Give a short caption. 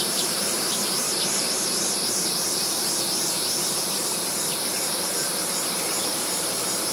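Insects calling steadily in a rapid high pulsing trill with a steady high whine above it, over a constant background hum.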